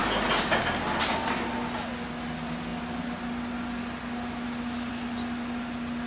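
Car engine idling with a steady hum.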